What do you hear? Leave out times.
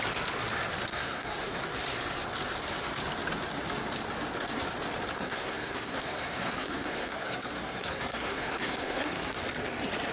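G-scale model freight train rolling along garden track, its wheels clicking irregularly over the rail joints.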